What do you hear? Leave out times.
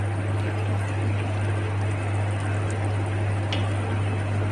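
A pot of bottle gourd and sardines simmering uncovered on a gas stove, a steady bubbling hiss under a loud, even low hum, with a few light clicks.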